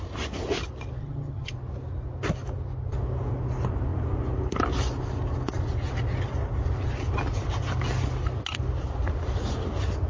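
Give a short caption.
Irregular scraping and rustling with scattered short clicks, over a steady low rumble.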